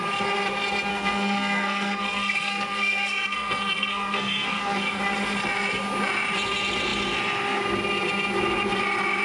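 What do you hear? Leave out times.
ShopBot desktop CNC router spindle whining steadily as its bit carves a thick cherry panel.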